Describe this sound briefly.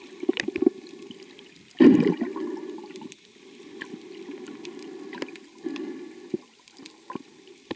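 Muffled water sound picked up by a camera held underwater: sloshing and bubbling with irregular louder surges and scattered clicks.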